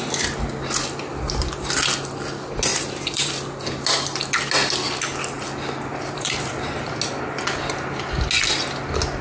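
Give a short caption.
Eating sounds: a crisp cracker being bitten and chewed with short crunches, and a spoon and fork clinking and scraping against a plastic bowl of noodles. The sharp crackles come in scattered clusters, with no steady rhythm.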